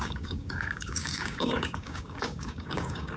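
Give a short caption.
A person chewing and biting food close to the microphone, eating a chicken adobo meal with rice by hand: an irregular run of small wet clicks and crunches.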